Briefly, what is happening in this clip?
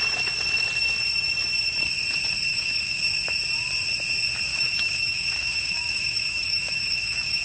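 Steady, high-pitched insect drone, unbroken throughout, with a few faint rustles and ticks from movement in dry leaves.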